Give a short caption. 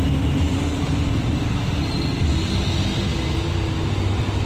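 Steady loud low rumble with a constant deep hum and a noisy wash above it, keeping an even level throughout.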